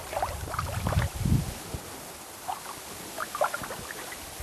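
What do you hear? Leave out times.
Irregular splashes and drips of water as a hooked trout is brought to hand in shallow creek water.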